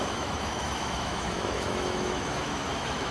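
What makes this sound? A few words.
drongo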